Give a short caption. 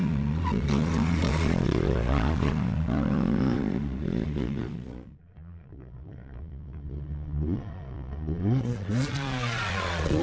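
Off-road dirt bike engines revving up and down as riders pass one after another on a muddy trail, pitch rising and falling with each pass.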